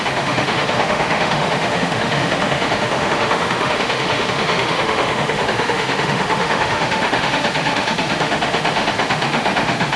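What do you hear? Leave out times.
Steam traction engine working: a steady hiss and clatter.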